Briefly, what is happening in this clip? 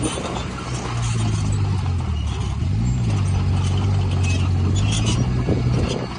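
Komatsu bulldozer's diesel engine running hard, with scattered metallic knocks.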